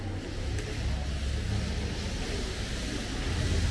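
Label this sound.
car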